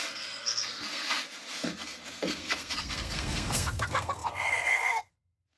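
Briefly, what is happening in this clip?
Chickens clucking.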